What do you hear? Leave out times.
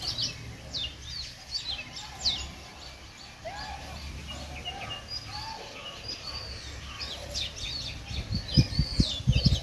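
Small birds chirping, with many short, quick high calls scattered throughout over a faint low rumble.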